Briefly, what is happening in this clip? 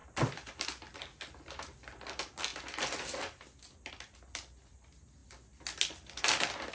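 Cactus soil being handled and poured into a pumpkin planter.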